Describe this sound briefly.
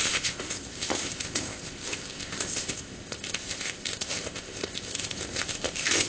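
Foil wrapper of a 2023 Bowman Inception trading-card pack crinkling and being torn open by hand, in irregular rustling bursts.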